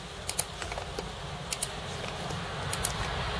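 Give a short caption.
Light plastic clicks, scattered and mostly in close pairs, of computer input buttons being pressed to step back through on-screen test menus, over a steady low hum.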